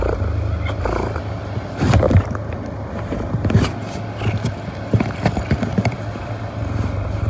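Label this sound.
cardboard box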